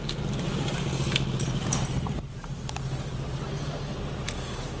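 Street noise with a steady low mechanical hum and scattered sharp clicks and knocks; the sound changes abruptly about two seconds in.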